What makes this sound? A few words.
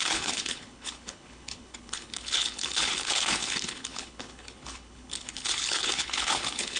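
card pack wrapper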